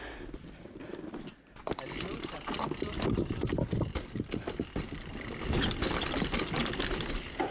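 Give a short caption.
Mountain bike clattering down a rock garden: tyres knocking on stone, with chain and suspension rattling in uneven bursts.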